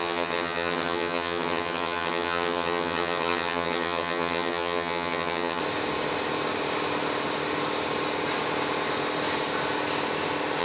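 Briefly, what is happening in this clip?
An automatic light-pole welding machine running: a steady machine hum with a few constant tones over even noise, unchanging throughout.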